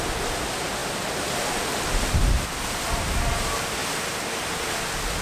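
Strong typhoon wind rushing and buffeting the microphone, with heavy rumbling gusts at the start and again about two seconds in, easing to a steadier rush.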